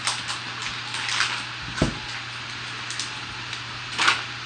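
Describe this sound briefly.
Foil trading-card pack wrapper crinkling and tearing as it is opened by hand.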